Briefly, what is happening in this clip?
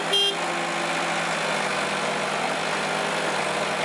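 Bull HD 60 Smart backhoe loader's 60 hp diesel engine running steadily while the backhoe digs.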